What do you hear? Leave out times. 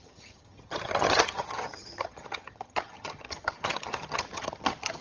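A foil crispy-seaweed snack bag crinkling and crackling as it is handled and its resealable zip top is pressed shut.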